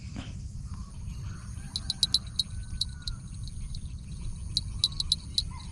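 Insects chirping, with a steady high whine underneath and clusters of short, sharp high ticks every second or so.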